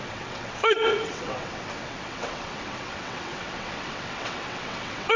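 Two short, sharp kiai shouts from karate students performing a kata, one about half a second in and another near the end.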